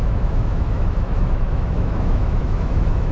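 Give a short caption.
Steady in-cab noise of a MAN TGX lorry cruising at about 75 km/h on a wet motorway: a deep, even engine and road rumble with tyre hiss on top.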